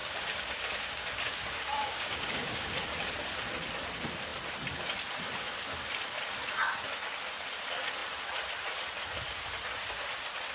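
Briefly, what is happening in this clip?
Steady rain falling as an even hiss, with low rumbles that swell and fade several times.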